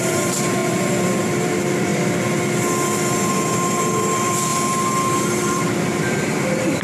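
Automatic car wash heard from inside the car: water spraying and soft-cloth curtain strips swishing over the windshield and roof, over the steady hum of the wash machinery. A brief knock sounds about half a second in and another near the end.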